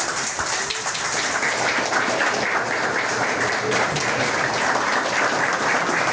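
A small audience applauding steadily.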